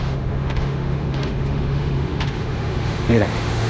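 Road traffic passing on a highway: a motor vehicle's engine runs with a steady low hum over road noise, fading about two seconds in.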